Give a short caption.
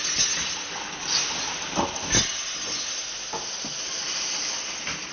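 Chain-link fencing machine running.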